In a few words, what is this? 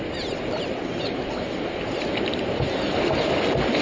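creek water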